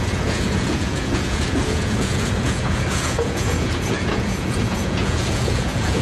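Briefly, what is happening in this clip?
Freight cars of a CSX freight train rolling past close by: a steady rumble with the wheels clicking over the rail joints.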